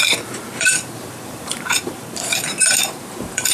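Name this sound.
cutlery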